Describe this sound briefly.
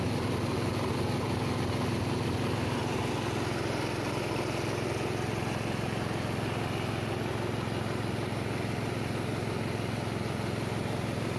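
Small engine-driven rice milling machine running steadily under load, hulling and polishing paddy into rice in one pass, with bran blowing out of its chute.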